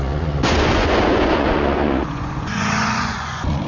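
A K9 Thunder 155 mm self-propelled howitzer fires once, about half a second in: a sharp blast whose rumble dies away over the next second and a half. After that comes the steady running of the tracked vehicle's engine.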